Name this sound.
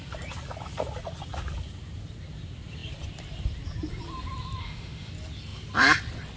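farm animal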